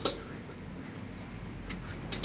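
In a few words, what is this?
clicks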